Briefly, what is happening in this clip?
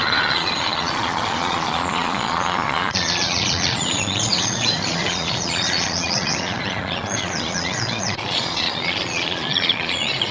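Eurasian reed warblers singing in a reed bed: fast, chattering runs of repeated high notes, several birds overlapping, over a steady outdoor background hiss.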